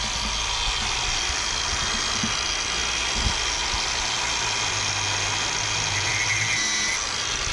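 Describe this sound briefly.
Makita cordless angle grinder cutting through Dash 4 braided Teflon hose.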